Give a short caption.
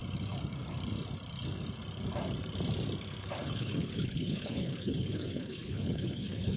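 Engine-like running sound.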